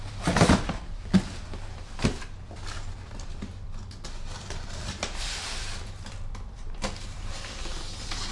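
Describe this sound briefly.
Cardboard shipping boxes and paper being handled.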